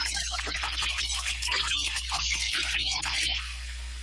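A man speaking in a lecture, over a steady low electrical hum and hiss in the recording.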